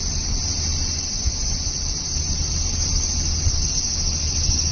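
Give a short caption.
Steady, high-pitched chorus of summer insects, one unbroken drone, over a low steady rumble.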